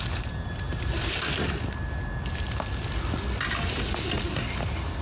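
Dry fallen leaves crackling and rustling under the tyres of a Traxxas TRX-4 Defender RC crawler and its trailer as it crawls over rocks, irregular crackles over a steady hiss. A faint thin whine from the truck's drivetrain runs through the first half or so.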